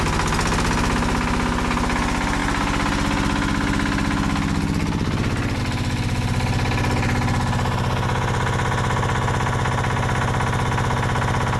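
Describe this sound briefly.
Changfa S195M single-cylinder diesel engine running steadily with a fast, even beat of firing pulses, in its first minutes after a cold start at −17 °C. Its speed shifts slightly a couple of times.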